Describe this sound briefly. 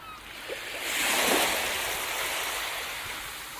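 Small waves breaking and washing up a sand beach.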